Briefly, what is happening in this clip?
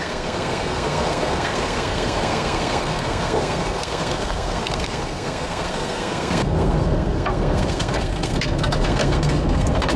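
Hurricane wind and driving rain: a steady, heavy rushing hiss.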